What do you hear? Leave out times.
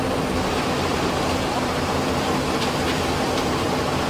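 Machinery of a sand-making plant running steadily: a continuous mechanical rumble with a steady hum.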